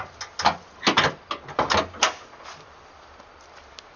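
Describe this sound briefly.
Objects being handled: a run of knocks, scrapes and rustles.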